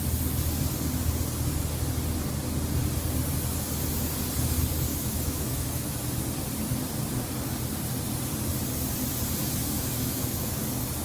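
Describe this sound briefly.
Steady hiss of a gravity-feed spray gun's compressed air as it sprays paint, over the constant low hum and rush of the spray booth's ventilation.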